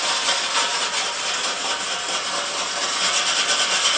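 A pumice scouring stick scraping back and forth over a wet stove top around a burner opening, a steady gritty rasping in quick strokes. It doesn't sound real good, but it does the ceramic finish no harm.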